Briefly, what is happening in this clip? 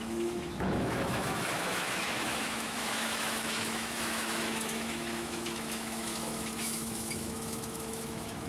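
Kobelco hydraulic excavator's diesel engine running with a steady hum while its steel bucket digs gravel out of an open-top steel gondola rail car.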